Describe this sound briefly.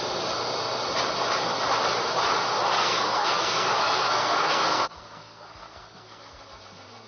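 Forced-air dog dryer blowing through its hose onto a wet St. Bernard coat.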